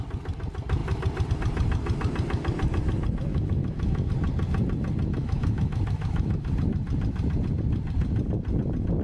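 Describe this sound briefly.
Quick G3000 Zeva two-wheel hand tractor's single-cylinder diesel engine running hard under heavy tilling load in deep mud, with a fast, even chugging beat.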